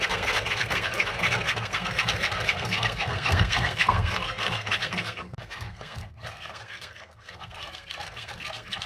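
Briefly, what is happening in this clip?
Wire whisk beating melted butter into egg yolks and egg in a bowl: fast, steady scraping and ticking of the wires against the bowl.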